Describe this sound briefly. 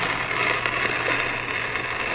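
Leather sole edge being trimmed on an edge-trimming machine: a steady rasping scrape of the cutter on leather.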